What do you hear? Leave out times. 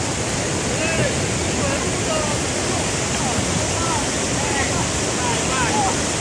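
Fast-flowing river water rushing steadily over stones.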